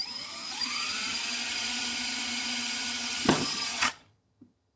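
Cordless drill with a small bit boring through a plastic bottle cap. The motor whine climbs in pitch as it spins up, runs steady for about three seconds, then a sharp knock and it stops about four seconds in.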